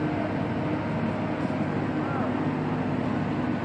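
Diesel engines of two mobile cranes running steadily, a constant low drone with no change in pace.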